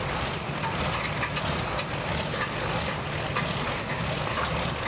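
Hot farm class pulling tractor's diesel engine running steadily while the tractor sits stopped at the end of its pull, still hooked to the sled.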